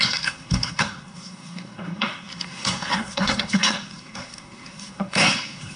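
Loosened bolts being turned out by hand from the aluminium crankcase cover of a 168F small diesel engine: light, irregular clicks and rubbing of metal, with one sharper metallic click about five seconds in.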